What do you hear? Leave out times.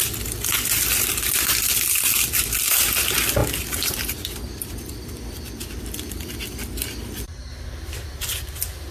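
Dry garlic skins crackling and tearing as cloves are peeled by hand, in two long stretches. Later, a cleaver chops on a wooden cutting board in two quick runs of sharp knocks, the loudest sounds.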